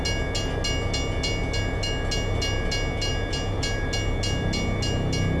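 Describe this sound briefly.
Stopped diesel freight train idling: a steady low rumble with a steady high hum over it.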